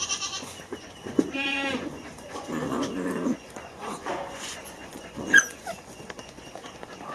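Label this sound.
animal calls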